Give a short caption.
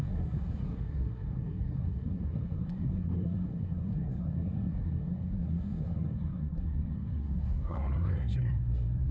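Dodge Scat Pack's 392 (6.4-litre) HEMI V8 heard from inside the cabin, running loud under throttle.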